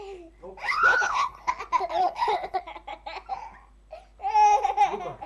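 Young children laughing in loud, choppy bursts of giggles, starting about half a second in and again near the end.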